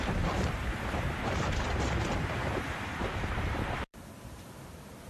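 Blizzard wind gusting hard, rushing and rumbling loudly on the microphone. About four seconds in it cuts off abruptly to a quieter, steady wind rush.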